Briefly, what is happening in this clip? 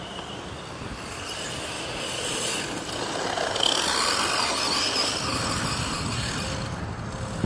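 Redcat Blackout XTE RC monster truck running on a 3S battery across grass.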